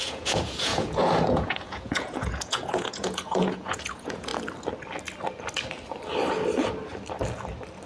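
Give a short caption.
A person eating close to the microphone: irregular chewing and crisp crunching bites with wet mouth sounds.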